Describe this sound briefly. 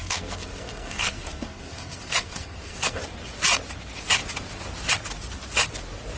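Scouring-pad fibres of kitchen sponges being torn apart by hand.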